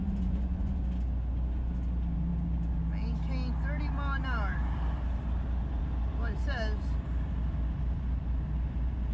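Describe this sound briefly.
Inside the cab of a semi truck at highway speed, loaded to about 80,000 pounds: steady diesel engine and road drone with a heavy low rumble. The engine's hum shifts in pitch a few times.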